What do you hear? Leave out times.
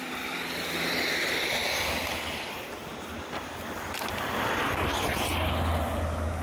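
Cars passing on the road beside the walker.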